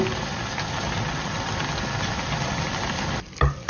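Pan-fried tofu sizzling in a frying pan with a little sauce, a steady hiss. Near the end it cuts off, followed by a couple of sharp knocks.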